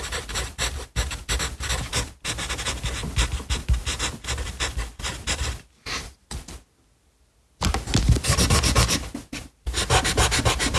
Sound effects > Objects / House appliances
Erasing a section of words